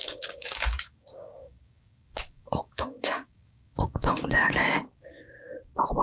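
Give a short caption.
Close-miked mouth sounds at a milk-coated Okdongja ice cream bar: wet licks, lip smacks and sharp mouth clicks, in short irregular bursts.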